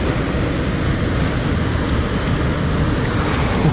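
Steady rush of water pouring through a dam spillway, an even, unbroken noise.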